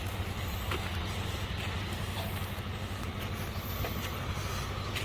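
A steady low rumble with faint, irregular footsteps on a dirt and gravel path.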